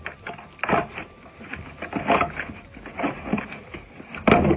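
Gloved hands tearing the packing tape and pulling open the flaps of a cardboard shipping box: irregular ripping, scraping and crinkling noises, with one much louder sudden tear near the end.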